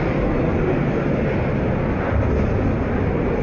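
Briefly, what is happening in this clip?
Steady murmur of a large crowd of spectators talking indistinctly in a big sports hall.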